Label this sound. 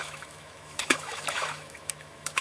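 splash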